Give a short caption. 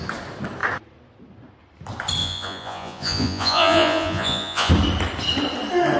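Table tennis rallies: the plastic ball clicking rapidly back and forth off the bats and the table, with voices in the hall.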